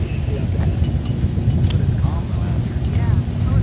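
Low, steady background rumble with faint, indistinct voices in the background.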